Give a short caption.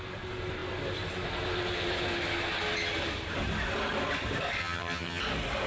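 Outdoor race-paddock background.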